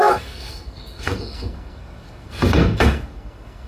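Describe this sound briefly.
Half-inch plywood panels knocking and bumping against the wooden frame and plywood floor of a home-built lift basket as they are set into its sides.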